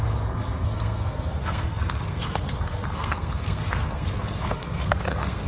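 Footsteps on a gravel path strewn with dry leaves, coming as quick irregular steps from about one and a half seconds in, over a steady low rumble.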